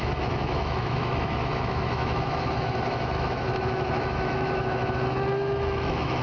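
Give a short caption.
Snowmobile engine running steadily under way, heard from the rider's seat.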